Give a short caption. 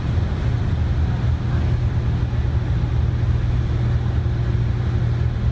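Airport bus cabin noise while cruising along a highway: a steady low drone of engine and road rumble, with no change in pitch or level.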